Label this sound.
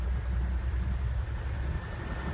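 truck engine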